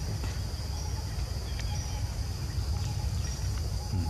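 Insects chirring steadily in a high, even drone, over a low background rumble.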